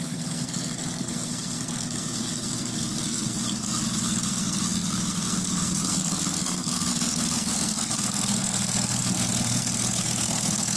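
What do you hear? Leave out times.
Curtiss P-40E Warhawk's Allison V-1710 liquid-cooled V-12 engine running steadily at low taxi power as the fighter rolls past.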